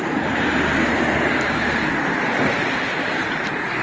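Steady distant engine drone over outdoor background noise, swelling slightly in the first couple of seconds.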